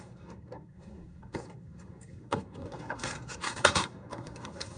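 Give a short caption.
Unpacking and handling sounds.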